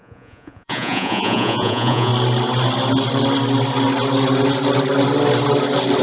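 Small quadcopter's electric motors and propellers running steadily at high speed, a loud, even hum; it starts abruptly about half a second in.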